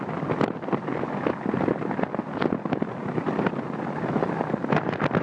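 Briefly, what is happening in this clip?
Wind buffeting a phone microphone held outside a moving car, over tyre and road noise.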